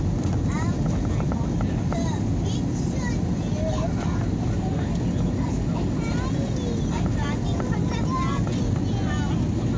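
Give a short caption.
Passenger jet cabin noise on final approach and landing.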